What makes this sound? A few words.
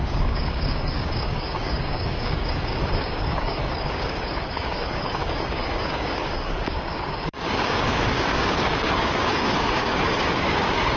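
rain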